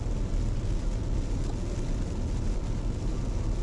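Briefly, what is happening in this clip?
Steady low rumble of a car's road and engine noise heard from inside the cabin while driving on a rain-wet road.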